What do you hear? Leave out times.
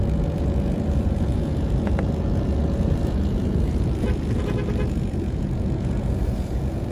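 Steady engine and road noise heard from inside a moving car's cabin, a low even rumble while driving at a constant pace.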